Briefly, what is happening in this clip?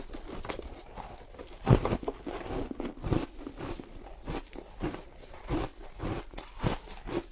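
Close-miked biting and chewing of foam ice coated in passion fruit pulp: irregular, sharp crunches throughout as the frozen blocks break between the teeth.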